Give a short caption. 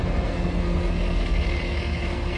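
DB class 233 diesel locomotive pulling away with a freight train.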